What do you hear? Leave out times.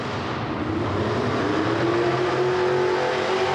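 Light pro stock pulling truck's engine revving up as the truck starts its pull against the sled.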